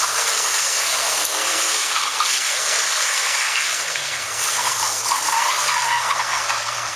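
BMW E36 3 Series sedan drifting in circles on tarmac: tyres skidding and squealing over the revving engine, easing off near the end.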